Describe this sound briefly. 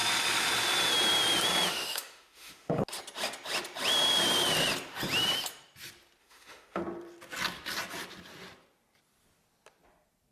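Festool cordless drill boring 3/4-inch holes through a wooden board with a Forstner bit.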